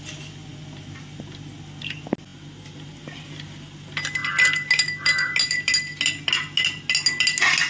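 Metal spoon stirring a drink in a glass tumbler, clinking rapidly and repeatedly against the glass from about three and a half seconds in. Before that, a low steady hum and a single knock.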